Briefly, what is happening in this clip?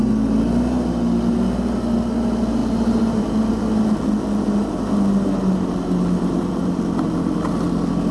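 Snowmobile engine running under way at a fairly steady pitch.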